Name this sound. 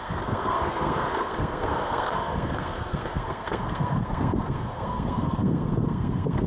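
skateboard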